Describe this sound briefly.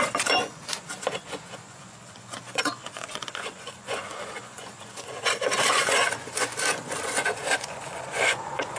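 Hands rubbing and scraping at the fuel pump access opening under the rear floor carpet.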